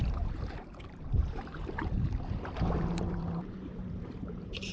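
Wind buffeting the microphone, with small clicks and rustles of hands handling a plastic bait jar. A steady low hum starts about two and a half seconds in, and a short, sharp hiss comes about four and a half seconds in.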